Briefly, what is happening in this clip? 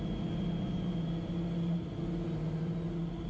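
Car engine and road noise while driving, heard from a camera on the hood.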